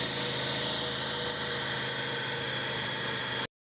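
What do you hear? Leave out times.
Honda GX160 single-cylinder four-stroke engine running steadily on its freshly cleaned carburetor, driving the air compressor pump.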